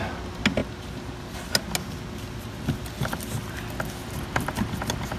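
Scattered light clicks and clinks from a wrench being worked on a metal AC line fitting, with a short rustle at the start, over a low steady background hum.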